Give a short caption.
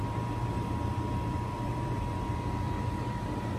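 Refrigeration unit of a 1000 W handheld fiber laser welder's built-in water chiller running, compressor and condenser fan together: a steady low hum with a thin, steady high tone above it.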